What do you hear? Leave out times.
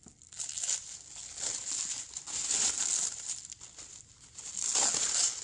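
Clear plastic wrap crinkling and crackling in irregular bursts as it is pulled and peeled off a cardboard box.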